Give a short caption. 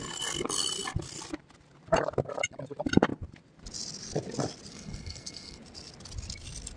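Angle grinder cutting through seized rear leaf-spring U-bolts, heard as short stretches of steady noise.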